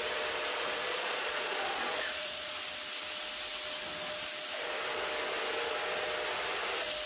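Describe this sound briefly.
Electric shoulder-carried disinfectant fogger running: a steady motor hum under loud rushing air as it blows out mist, like a vacuum cleaner in reverse.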